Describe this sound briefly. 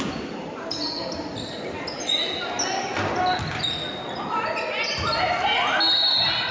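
Basketball game play on a hardwood gym floor: sneakers squeaking in many short, high chirps as players cut and stop, a ball bouncing a few times, and voices calling out in the echoing hall.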